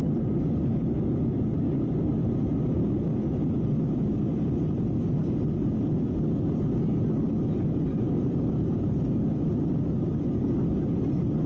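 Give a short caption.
Steady cabin noise inside an Airbus A320 climbing after takeoff: engines and rushing air blend into a dense, even low rumble that does not change.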